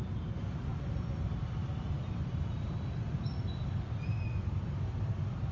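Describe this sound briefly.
Dense stop-and-go traffic of motorcycles and cars, a steady engine rumble.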